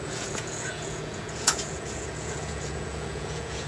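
An RC rock crawler's tyres climbing over a clear plastic body shell onto another RC truck: a single sharp click a little before halfway, over a steady low hum.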